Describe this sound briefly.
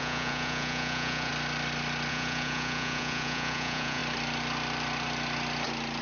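Small gas engine on a Champion 37-ton log-splitter hydraulic unit running steadily, driving the hydraulic ram that presses one tire inside another. Its note steps up and down several times as the ram works.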